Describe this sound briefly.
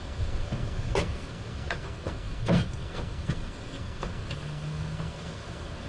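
Handling noise of work at a shower pan with a caulk gun: a handful of sharp clicks and knocks.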